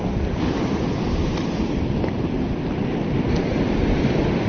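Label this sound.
ocean waves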